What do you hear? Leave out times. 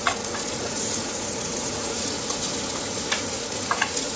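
Cut capsicum and onion sizzling in hot sunflower oil, a steady frying hiss with a few light clicks.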